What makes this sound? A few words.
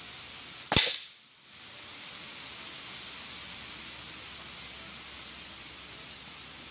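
gunshot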